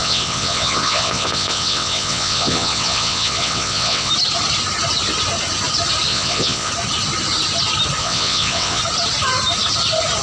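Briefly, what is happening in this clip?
Outdoor ambience of birds chirping, many short calls scattered throughout, over a steady background hiss.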